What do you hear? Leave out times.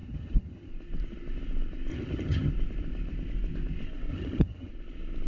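Motorcycle engine running as it rides along a rough gravel lane, under a steady low rumble.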